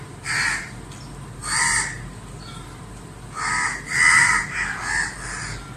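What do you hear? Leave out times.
A group of house crows cawing over and over in quick runs, with short pauses between the runs: mobbing calls aimed at a barn owl.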